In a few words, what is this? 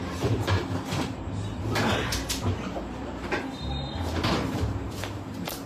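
household objects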